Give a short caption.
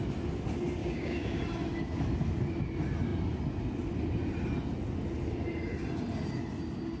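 Double-stack intermodal freight cars rolling past at speed: a loud, steady rumble of steel wheels on rail with a steady tone riding over it and a few sharp clicks.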